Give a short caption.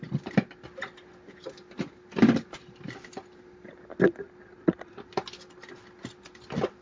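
Handling noise from setting a water-softener tank and its plumbing fittings in place: scattered clicks, knocks and light rattles of plastic and metal parts.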